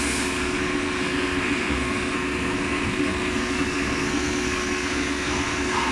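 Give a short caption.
CNC router with a 9 kW air-cooled automatic tool-change spindle running: a steady machine hum with one constant tone throughout.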